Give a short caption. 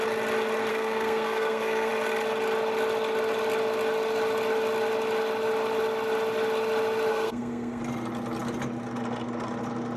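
Drill press running, its small twist drill boring through steel bar stock.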